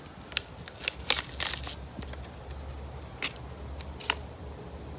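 Reciprocating saw blade packaging being opened by hand: a string of sharp plastic crackles and clicks, bunched together about a second in, with two more single clicks later on.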